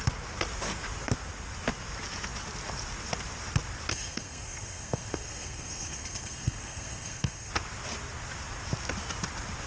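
A football being volleyed and caught in goalkeeper gloves: sharp thuds, mostly in pairs about a third of a second apart, near the start, about four seconds in and about seven seconds in, with fainter taps between and a low outdoor rumble underneath.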